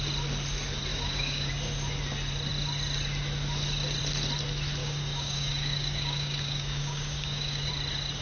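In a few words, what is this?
rooster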